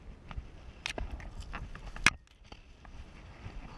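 Footsteps through dry scrub, with dry brush and twigs crackling underfoot. A few sharp cracks stand out, the loudest a little past two seconds in.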